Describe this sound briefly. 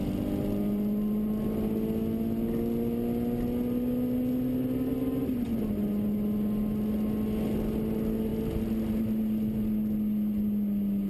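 Toyota Corolla AE93's 4A-GE 20-valve four-cylinder engine under hard acceleration, heard inside the cabin.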